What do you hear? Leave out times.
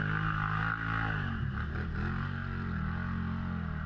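Can-Am ATV engine droning steadily as it pushes through deep water.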